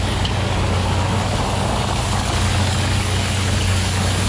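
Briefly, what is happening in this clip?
Loaded log truck's diesel engine pulling away.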